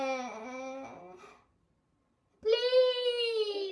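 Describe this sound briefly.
Girls' voices wailing in long, drawn-out mock cries.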